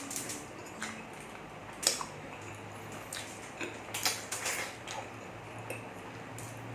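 Close-miked chewing and wet lip-smacking as pork ribs are eaten by hand, with scattered sharp smacks and clicks. The loudest comes about two seconds in, and a cluster follows a couple of seconds later.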